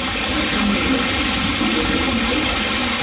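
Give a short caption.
Water gushing out of a full brewery hot liquor tank's outlet and splashing onto a flooded floor, a steady rushing hiss as the 500-litre tank is dumped.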